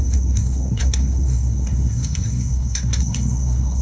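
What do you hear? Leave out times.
Insects outdoors keeping up a steady, high-pitched trill. Under it is a low rumble, with scattered faint clicks of bike parts being handled.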